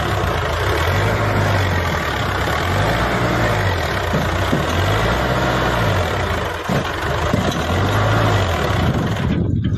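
Sonalika DI 750 tractor's diesel engine working under load, hauling a trolley loaded with sand; its pitch rises and falls about four times as the revs surge and drop. The sound thins out near the end.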